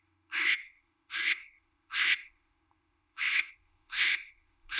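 Duck quacking: a run of short, evenly spaced quacks, about one every 0.7 s, four of them, a brief pause, then three more.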